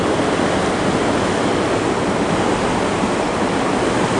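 Steady rush of a fast river running through whitewater rapids.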